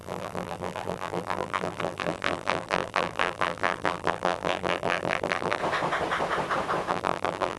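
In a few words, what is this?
steam locomotive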